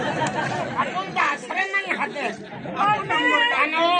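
Speech: people talking in quick spoken exchanges, with no other sound standing out.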